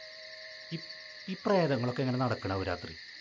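Night ambience of insects chirping in a rapid, even pulse, with a loud hooting call from an owl about one and a half seconds in that falls in pitch and lasts over a second.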